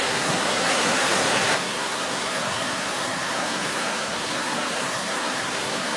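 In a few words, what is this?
creek rapids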